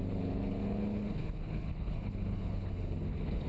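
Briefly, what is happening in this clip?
Turbocharged Subaru Forester XT flat-four engine heard from inside the cabin, pulling hard and easing off again and again through a run of corners, its pitch rising and falling repeatedly. The car is COBB-tuned.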